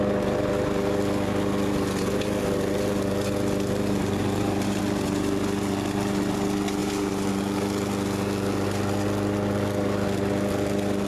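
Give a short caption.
Troy-Bilt TB360 walk-behind lawn mower running steadily while side-discharging, its blade chopping through dry leaves, pine cones and twigs.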